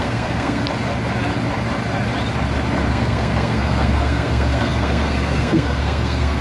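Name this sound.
truck engine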